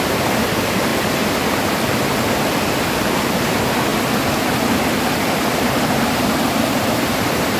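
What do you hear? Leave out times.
Water rushing steadily over rocks in a small waterfall and rocky stream.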